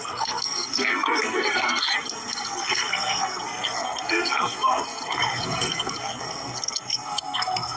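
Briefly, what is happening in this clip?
Indistinct talking, with no words clear enough to make out.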